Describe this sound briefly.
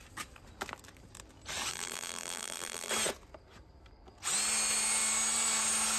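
Cordless drill with a paddle mixer stirring lime plaster and pigment in a plastic bucket.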